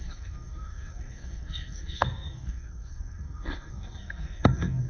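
Hands washing a baby monkey in a sink of soapy water: soft water and rubbing sounds over a steady hiss, with two sharp knocks, one about two seconds in and a louder one near the end.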